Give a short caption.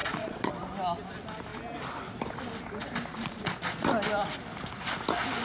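Tennis ball struck by rackets during a rally on a clay court.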